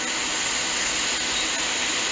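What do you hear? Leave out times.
Hot air rework station blowing a steady hiss as a replacement capacitor is reflowed onto a MacBook logic board.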